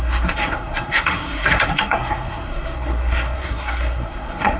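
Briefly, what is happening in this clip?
Small scrapes and clicks of a screwdriver prising a plastic ABS wheel-speed sensor out of a BMW E91's rear hub, the sensor held tight in its bore after years in place.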